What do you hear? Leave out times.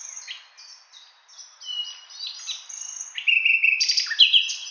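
Nightingale singing.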